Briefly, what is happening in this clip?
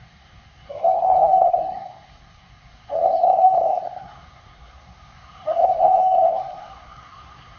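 Spotted dove cooing.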